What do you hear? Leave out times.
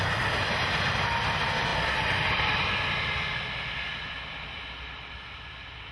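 KiHa 40-series diesel railcar passing close by and running away into the distance.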